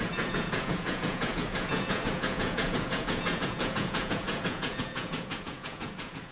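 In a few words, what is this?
steam locomotive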